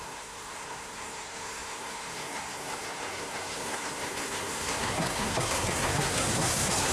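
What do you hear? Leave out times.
BR Standard Class 2MT 2-6-0 steam locomotive passing with a train of coaches.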